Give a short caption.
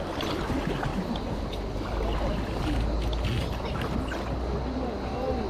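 Water around an inflatable river raft drifting on the current, with wind buffeting the microphone and scattered light knocks and taps.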